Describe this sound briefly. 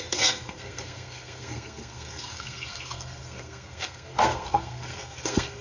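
Metal spatula scraping and clanking against a metal kadhai as a thick gravy is stirred.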